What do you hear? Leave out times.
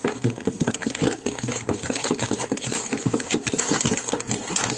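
Dense crinkling and crackling of handled material, one of the children's hand-made imitations of nature sounds.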